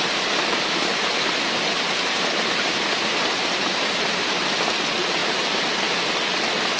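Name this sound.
water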